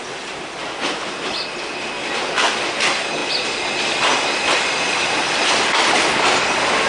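State Railway of Thailand diesel railcar express pulling into a station, growing louder as it nears. Its wheels click over rail joints at irregular intervals, with a thin high wheel squeal from about halfway through.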